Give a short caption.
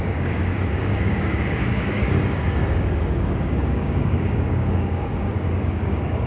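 Steady low rumble of city street traffic.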